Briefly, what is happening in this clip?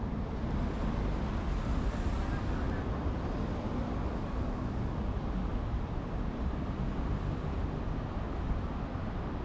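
Steady road traffic on a busy city street, with cars and buses running past.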